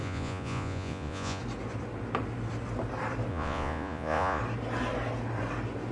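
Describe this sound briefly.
Wooden spoon stirring thickening milk in a pan, scraping over the pan's base with scattered light knocks against its side.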